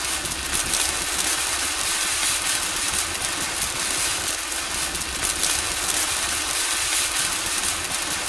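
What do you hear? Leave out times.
Pyrotechnic cake sparkler candle burning: a steady fizzing hiss full of fast, fine crackles that never lets up.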